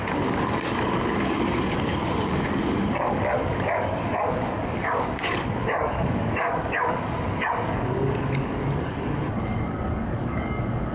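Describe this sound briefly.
Skateboard wheels rolling on concrete with many sharp clacks and knocks of the board on the ground and steps.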